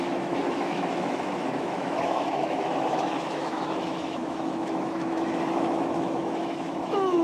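Open-top car driving at a steady speed: wind and road noise with a steady engine drone. Near the end, a brief falling vocal sound, like a sigh.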